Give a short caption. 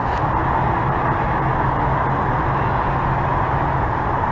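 Steady, even outdoor background hiss with no distinct events: the open-air ambience on the camera's microphone while the angler sits still holding his pole.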